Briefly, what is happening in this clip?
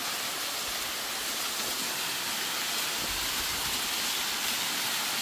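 A small waterfall splashing onto rocks and into a shallow pool.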